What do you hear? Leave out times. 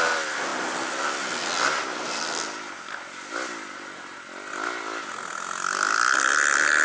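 Motocross bike engine heard from onboard, revving up and down with the throttle.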